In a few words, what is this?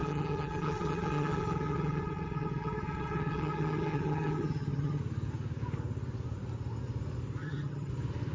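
train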